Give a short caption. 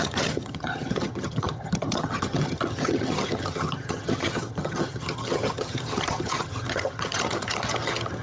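Cardboard shipping box being opened with a utility knife: the blade scraping and slicing through packing tape, tape tearing and cardboard flaps rustling, in a string of short, sharp bursts.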